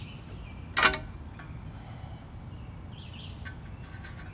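Hand-tool work on a Jeep's steering linkage: one sharp metallic clack about a second in, then a few light ticks near the end, over a steady low rumble.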